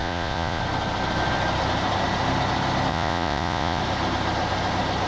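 Truck-mounted crane's diesel engine running steadily as it holds a roof truss on the hook, with a faint thin whine above the hum.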